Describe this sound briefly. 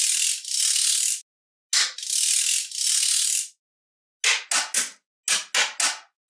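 Magnetic balls clicking and snapping together in quick clusters of sharp clicks.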